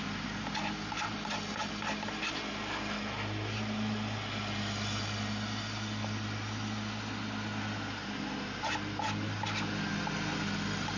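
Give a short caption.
A car engine idling with a steady low hum, heard from inside the cabin. Over it come clusters of short clicks and scrapes as ice cream is spooned from a pint container and eaten.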